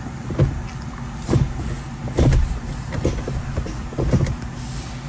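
Handling noise around a wooden shift knob and its leather boot: several soft knocks and clunks about a second apart, the loudest about halfway through.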